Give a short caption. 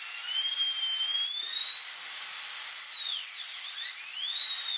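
High-speed air-turbine dental handpiece with ceramic bearings spinning a bur.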